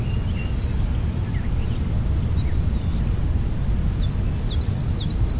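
Outdoor nature ambience with a low rumble and small birds chirping in the background. A fast run of short, high, down-slurred chirps comes near the end.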